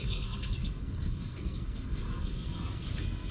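Small birds chirping: a quick high trill at the start and fainter chirps about two to three seconds in, over a steady low background rumble.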